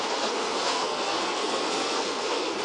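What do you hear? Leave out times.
State Railway of Thailand local passenger train running steadily, heard from inside a third-class carriage through its open window: wheels and rails rattling.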